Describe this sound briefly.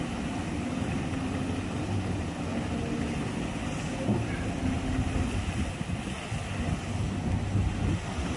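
Paddlewheel pond aerator running: a steady motor drone over churning water.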